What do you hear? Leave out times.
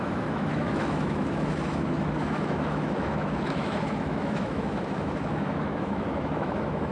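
Steady low drone of a passing bulk carrier's engine across the water, with wind buffeting the microphone and waves washing.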